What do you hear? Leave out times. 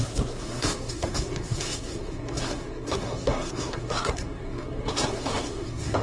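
Hands handling trading cards and card packs on a tabletop: cards and packs rubbing, sliding and tapping down, with scattered short sharp clicks and taps over a steady low hum.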